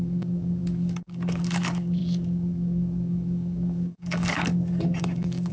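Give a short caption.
Plastic sticker sheets and their clear plastic packaging rustling and crinkling as they are handled, with scattered sharp crackles.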